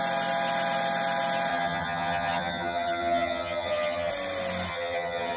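Bench grinder motor running with a steady hum and whine, then switched off about two seconds in; its pitch falls steadily as the wheel spins down.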